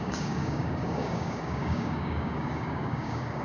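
Steady low rumble of subway station background noise, with a brief sharp hiss about half a second in.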